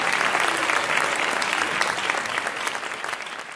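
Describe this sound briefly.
Audience applauding.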